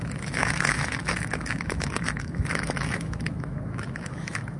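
Plastic snack wrapper crinkling and crackling in quick clicks as it is handled, loudest about a second in and again near three seconds.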